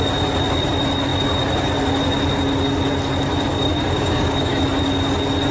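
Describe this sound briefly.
Heritage diesel-electric multiple unit 1001 standing with its diesel engine idling, a steady low throb under a constant high-pitched whine.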